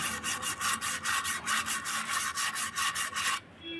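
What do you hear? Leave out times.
Sandpaper scrubbed by hand in quick back-and-forth strokes against the inside of a scooter's steel rear brake drum, scouring off the rust that made the brake grab and squeal after the scooter stood in the rain.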